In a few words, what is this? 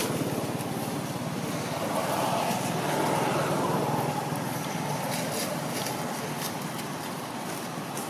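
traffic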